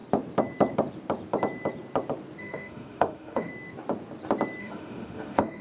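Stylus tapping and scraping on the glass of an interactive touchscreen display while a word is handwritten, a quick run of clicks and strokes. A short high beep sounds about once a second.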